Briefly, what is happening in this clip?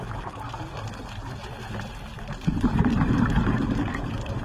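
Scuba diver breathing through a regulator underwater: a steady hiss.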